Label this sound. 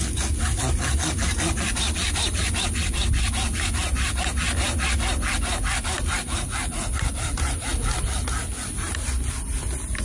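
pruning saw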